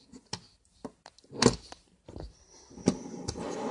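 Fingers tapping and flicking plastic fidget spinners on a hard sill: a handful of sharp clicks and knocks, the loudest about halfway through. From about three seconds in, a spinning fidget spinner's bearing gives a steady whir.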